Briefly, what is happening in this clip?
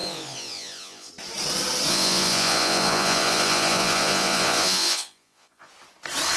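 Compact trim router with a flush-trim bit cutting along the edge of a plywood workbench top, its high motor whine dipping a little under load, rising when the cut ends.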